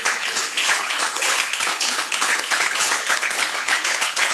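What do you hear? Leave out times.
Audience applauding.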